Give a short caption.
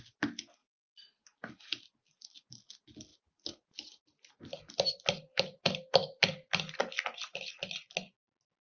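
Ripe bananas squashed in a glass bowl, a run of soft squishing and small clicks against the glass.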